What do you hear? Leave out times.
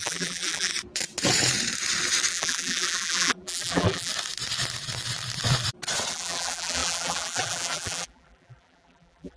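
Electric arc welder crackling as a steel pipe is welded onto the side of an old LPG-bottle furnace body.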